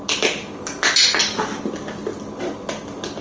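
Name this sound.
clicks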